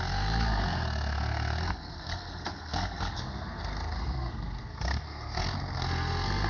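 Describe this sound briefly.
Farm tractor's diesel engine working under load as its front dozer blade pushes soil and brush, its note swelling and easing as the load changes, with scattered cracks and knocks.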